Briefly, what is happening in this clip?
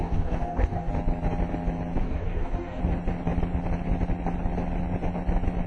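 Scooter engine running steadily at road speed, under heavy wind rumble on the microphone of a camera riding along.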